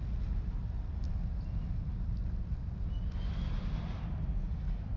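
Wind buffeting the microphone of a rider on an electric scooter, a steady low rumble with a faint hiss above it. About three seconds in a brief, faint high-pitched squeal rises over it.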